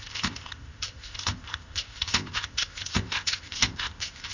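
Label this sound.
ratchet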